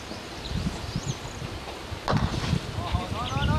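A single sharp crack of a cricket bat striking the ball, about one and a half seconds in. A brief shouted call follows near the end.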